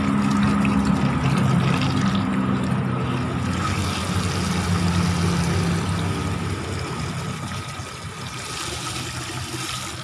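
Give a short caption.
Water from a garden hose running and splashing into a plastic bucket as it fills, while a hand stirs NPK and humic-acid fertilizer into the water.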